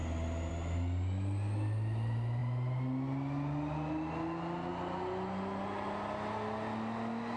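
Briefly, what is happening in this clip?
Nissan GT-R's twin-turbo V6 doing a power run on a rolling-road dyno.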